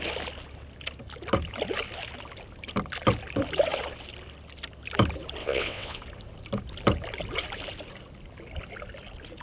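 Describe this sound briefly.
Kayak paddling: irregular splashes of the paddle blades in the water and sharp knocks.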